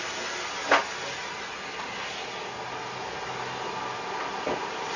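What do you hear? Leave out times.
Miele S8 cylinder vacuum cleaner running normally after reassembly.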